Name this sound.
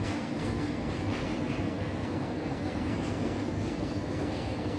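freight train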